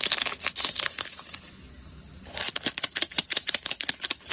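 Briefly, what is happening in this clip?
Hands with long acrylic nails handling paper and plastic packaging in a run of quick taps, clicks and rustles.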